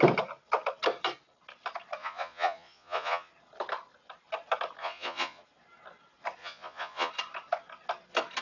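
Typing on a TRS-80 Model 1 keyboard: a run of irregular key clicks, with a heavier thump about half a second in.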